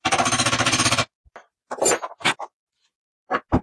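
Ratcheting wrench clicking rapidly for about a second as a bolt is run in, followed by a few separate knocks and clinks of metal tools and hardware.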